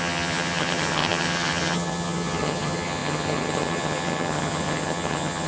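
EMR Class 222 Meridian diesel multiple unit moving slowly through the station, its underfloor diesel engines running with a steady low drone. About one and a half seconds in, the background changes abruptly to this train.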